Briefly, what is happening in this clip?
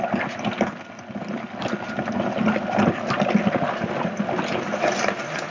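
High-powered countertop blender running at speed, churning a thick smoothie of frozen bananas, berries and juice. It starts suddenly.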